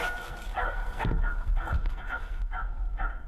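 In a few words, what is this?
dog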